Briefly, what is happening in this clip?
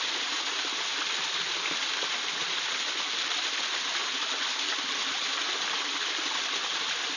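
Small waterfall pouring steadily into a rocky pool: an even, unbroken rush of falling water.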